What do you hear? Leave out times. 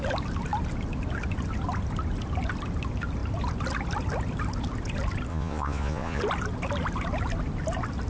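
Water trickling and burbling: a steady low rush dotted with many small bubbling plinks, with a couple of slightly louder plops.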